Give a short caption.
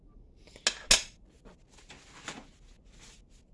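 A small steel bearing and needle-nose pliers set down on a sheet-metal work surface.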